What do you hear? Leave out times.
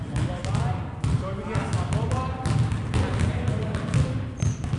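Several basketballs being dribbled on a hardwood gym floor, the bounces overlapping in a dense, irregular stream.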